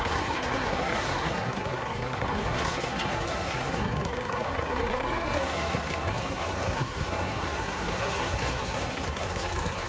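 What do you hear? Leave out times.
The Cummins 250 six-cylinder diesel engine of a 1972 AM General five-ton dump truck running steadily, powering the PTO hydraulic hoist as the dump bed is raised and lowered.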